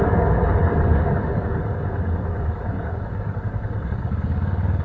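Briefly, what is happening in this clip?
Polaris Sportsman 570 ATV's single-cylinder engine running on a dirt trail.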